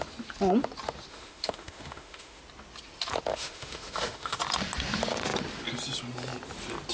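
Small plastic clicks and rattles of a vehicle relay housing being worked off by hand, in short irregular bursts.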